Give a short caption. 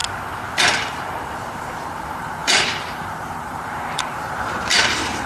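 A backyard spinning seesaw being worked by hand gives a series of sharp clacks and knocks, about six in all.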